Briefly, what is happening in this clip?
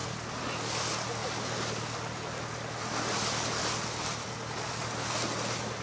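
Tour boat's engine running steadily as a low hum, under rushing wind on the microphone and water washing past the hull.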